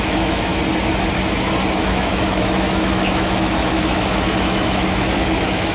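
Steady rushing noise of commercial kitchen ventilation, the exhaust hood fans over the cooking line, with a low steady hum.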